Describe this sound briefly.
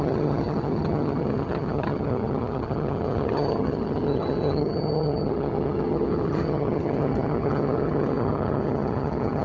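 Heavy tow trucks' diesel engines idling steadily, a constant low drone.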